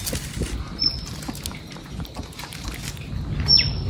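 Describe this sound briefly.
A cat eating kibble from a bowl, with crisp crunching and chewing clicks.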